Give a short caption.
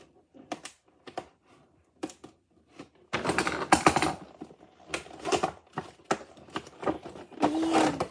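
Cardboard and plastic toy packaging being opened with scissors.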